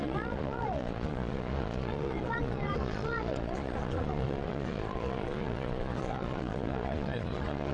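Crowd hubbub: many people talking at once in a large open-air crowd, with no single voice standing out, over a steady low rumble.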